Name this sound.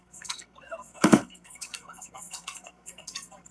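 handling noise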